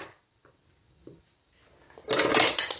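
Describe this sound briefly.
Kitchen knife cutting fruit and vegetables on a bamboo cutting board: a few scattered cuts.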